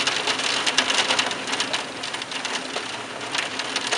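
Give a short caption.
Heavy thunderstorm rain falling on a tiled roof: a dense, steady hiss made of countless drop impacts, swelling and easing slightly with the gusts.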